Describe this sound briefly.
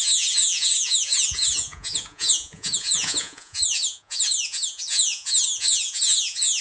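Munia (emprit) fledglings begging for food: a dense stream of rapid, high-pitched chirps with only brief breaks, the calls of hungry chicks waiting to be hand-fed.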